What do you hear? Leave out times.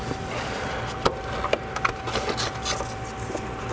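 Scattered clicks, taps and rubbing as a rubber PCV hose and its spring clamp are worked loose by hand among the plastic parts of an engine bay, over a steady background hum.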